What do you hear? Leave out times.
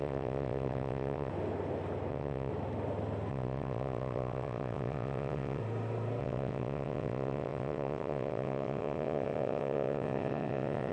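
Yamaha R3 motorcycle's parallel-twin engine running at low, steady revs while the front wheel sprays through flood water.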